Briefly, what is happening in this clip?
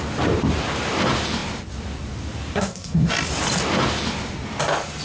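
Irregular knocks, clicks and short rustling noises of objects being handled.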